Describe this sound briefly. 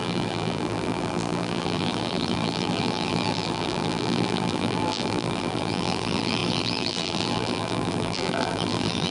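Open-air ambience with a steady background hiss and birds chirping in several spells, plus a thin steady high tone. A few sharp knocks.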